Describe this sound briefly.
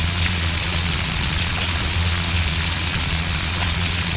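Steady, even hiss of water falling from a pond's spray fountain, with a steady low rumble underneath.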